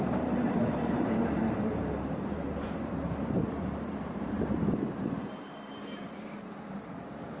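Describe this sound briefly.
Long Island Rail Road train of C3 bilevel coaches rolling past along the platform: a steady rumble of wheels on rail with a few sharp clicks.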